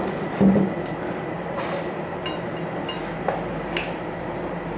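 Two sharp knocks about half a second apart near the start, then a few light clicks and clinks, from metal tools and fittings being handled on a refrigeration repair set-up, over a steady background hum.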